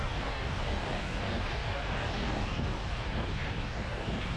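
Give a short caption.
Large waterfall in full flow: a steady, loud rush of falling water.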